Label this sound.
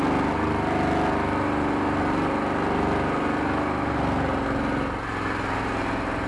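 vehicle engine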